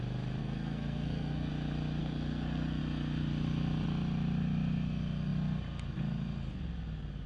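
ATV engine running, its pitch and level climbing slowly as it revs, then breaking off about five and a half seconds in and winding down near the end.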